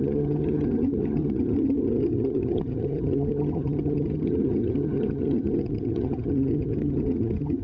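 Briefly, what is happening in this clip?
Steady, muffled underwater rumble of water against a submerged camera housing, all of it deep and dull with almost no treble.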